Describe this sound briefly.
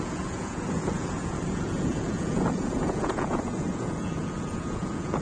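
Wind buffeting the phone's microphone on a moving motorcycle, with the bike's engine running underneath and street traffic around it.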